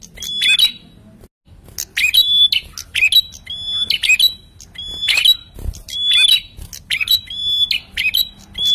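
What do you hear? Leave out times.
Caged prenjak kepala merah calling loudly and insistently.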